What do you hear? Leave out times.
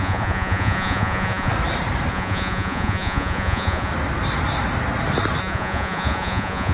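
Outdoor evening ambience of insects: a steady high-pitched insect drone.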